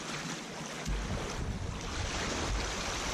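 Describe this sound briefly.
Wind buffeting the microphone in irregular low gusts over the steady wash of small river waves lapping at the sandy shore.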